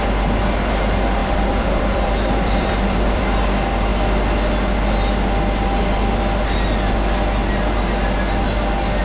Soundscapes > Urban
Recording the moment when the train is stopped.